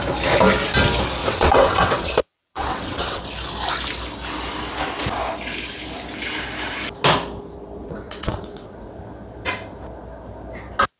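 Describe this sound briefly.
Tap water running and splashing into a stainless steel sink as a metal bowl and a colander of chopped cabbage are rinsed, with knocks of the bowl against the sink.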